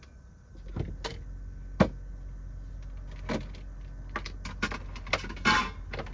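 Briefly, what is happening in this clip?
Household handling sounds in a camper van's small kitchen: scattered clicks, knocks and clatter of objects being set down and moved about on a wooden counter, with a few sharper knocks, over a steady low hum.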